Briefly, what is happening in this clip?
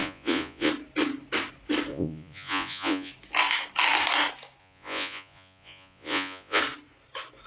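Teeth biting and chewing a slab of hard frozen ice.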